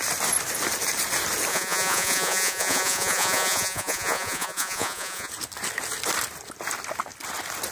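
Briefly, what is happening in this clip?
Footsteps crunching through dry fallen leaves, with a dog panting.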